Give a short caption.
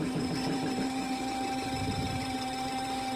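Small electric motor of a foldable mini washing machine spinning its spin basket with a steady whine, holding a light load of a single sock.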